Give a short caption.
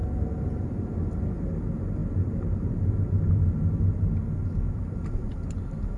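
Steady low rumble of a car driving along at road speed, a mix of engine and tyre noise.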